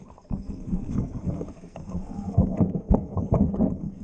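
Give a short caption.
Mountain bike descending a rough forest singletrack: chain, frame and tyres rattling and clattering over roots and rocks in dense, irregular knocks.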